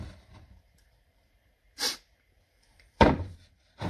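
A hand handling a near-full metal tin of Dinitrol underbody coating on a shelf: a shuffling rustle, a brief hiss about two seconds in, then a loud, heavy thunk a little after three seconds in as the tin is lifted and knocked against the shelf.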